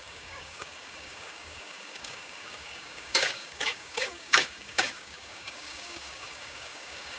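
Metal spatula knocking and scraping against a wok, about six sharp clanks in quick succession a bit over three seconds in, over a faint steady hiss.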